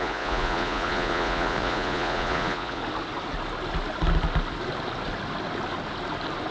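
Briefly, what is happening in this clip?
Shallow mountain brook trout stream flowing and gurgling over rocks close to the microphone, a steady rush of water.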